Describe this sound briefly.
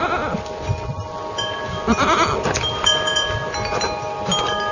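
Ten-day-old goat kids bleating.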